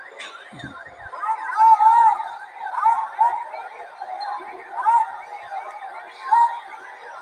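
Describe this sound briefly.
Siren.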